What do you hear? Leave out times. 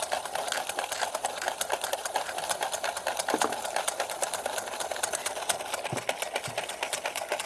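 Wire balloon whisk beating mayonnaise by hand in a stainless steel bowl, its wires scraping and clicking against the metal in a rapid, steady rhythm. The egg yolk and mustard are being emulsified while oil is added in a thin stream.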